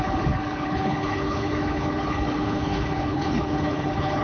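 Fabbri Booster thrill ride's drive running as the arm swings round: a steady mechanical drone of several held tones over a low rumble.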